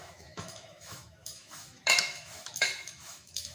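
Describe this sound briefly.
Steel ladle clinking and scraping against a steel plate while spooning thick curry gravy over boiled eggs: a scatter of light clicks.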